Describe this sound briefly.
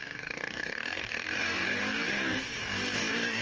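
Motocross dirt bike engine revving hard under the rider, its pitch climbing and falling again and again through the gears, with a few short dips where the throttle is shut off before corners.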